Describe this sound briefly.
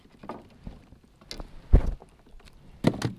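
Handling noise while fighting and landing a small hooked fish from a plastic kayak.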